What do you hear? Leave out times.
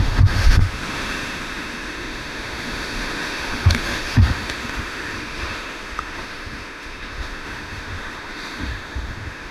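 Whitewater rushing steadily around a kayak running a steep rapid.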